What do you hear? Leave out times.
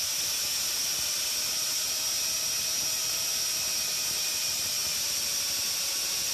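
Die grinder with a pink grinding wheel running at a steady high-pitched whine, lightly grinding a hardened steel tapered shaft that turns in a lathe on a final finishing pass. Fainter tones underneath wander slowly up and down in pitch.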